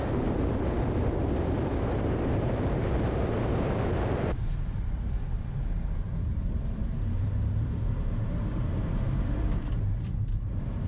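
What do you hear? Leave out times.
1972 Ford F250 4x4 pickup driving on a road, its V8 engine running under steady road and wind noise.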